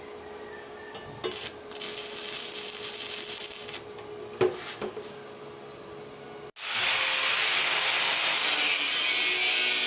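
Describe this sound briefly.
Electric arc welding on a metal frame: short crackling bursts of the arc, one after another, as tack welds are struck, over a steady hum.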